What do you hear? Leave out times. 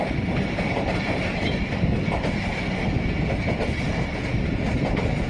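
Passenger train rolling along the track, heard from on board: a steady rumble with a constant high wheel squeal and occasional clacks.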